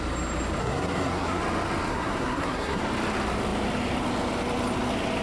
Soundscapes > Urban
Bus leaving 25
Where: Hervanta keskus What: Sound of a bus leaving bus stop Where: At a bus stop in the evening in a calm weather Method: Iphone 15 pro max voice recorder Purpose: Binary classification of sounds in an audio clip
bus, bus-stop, traffic